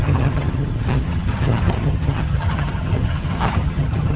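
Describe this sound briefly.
Wind buffeting the microphone of a camera on a moving mountain bike, over the rumble of tyres on a dirt road and frequent small rattles and knocks from the bike going over bumps.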